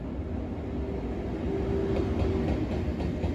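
EF81 electric locomotive running light past, with a steady hum and a run of wheel clacks over rail joints. It is loudest about one and a half to three seconds in.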